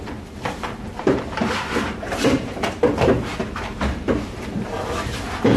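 Pleated HEPA filter paper being handled: scattered rustles and light knocks as the sheet comes out of its package and is laid flat on a table, with one louder knock near the end.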